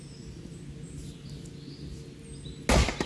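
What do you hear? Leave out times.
A quiet stretch.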